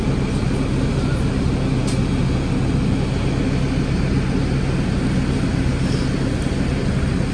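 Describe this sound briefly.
Nova Bus LFS diesel engine idling steadily, heard from inside the bus.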